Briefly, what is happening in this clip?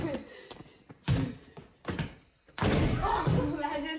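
A basketball bouncing and thudding on a concrete floor in a series of sharp, irregular impacts.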